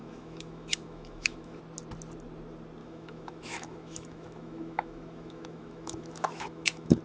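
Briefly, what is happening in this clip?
A sealed box of hockey trading cards being opened by hand.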